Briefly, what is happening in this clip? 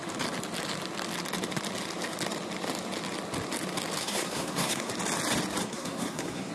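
A plastic courier bag crinkling as it is cut open with scissors and the bubble-wrap packing inside is handled, giving irregular crackles and rustles.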